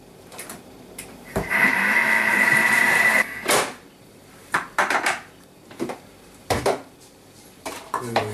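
A Thermomix TM31 mixing at speed 3 for about two seconds, a steady whine over a rushing noise, which cuts off abruptly. Then several sharp clicks and knocks as the mixer's lid is unlocked and lifted off.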